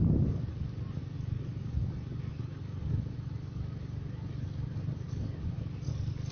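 Low, steady rumble of road and wind noise from a vehicle driving along a paved highway, louder in the first half-second and again near the end.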